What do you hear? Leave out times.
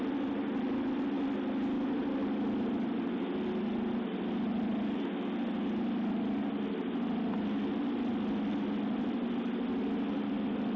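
Boat engine running steadily while under way, loud and close, under a steady rush of wind and water.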